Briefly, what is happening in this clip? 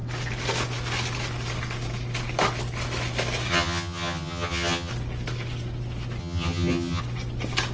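Plastic packaging rustling and crinkling as a packaged cutting board is handled and unwrapped.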